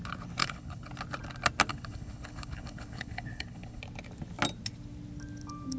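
Irregular metallic clicks and ticks from a hand screwdriver and small metal screws as the screws that clamp the floodlight's glass window against its seal are tightened, over a steady low hum.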